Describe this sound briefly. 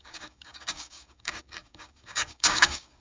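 Fountain pen nib scratching faintly across paper in a run of short strokes as a cursive signature is written.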